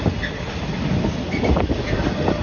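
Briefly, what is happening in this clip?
Freight train wagons rolling past over a steady low rumble, with wheels clacking irregularly over rail joints.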